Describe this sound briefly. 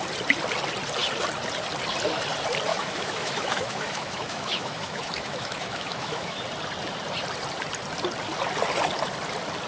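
Steady rushing, hissing outdoor noise on a nest webcam's microphone, with short faint high sounds now and then.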